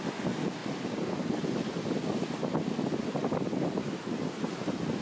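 Ocean surf washing onto the shore, with wind buffeting the microphone in a steady, gusty rush.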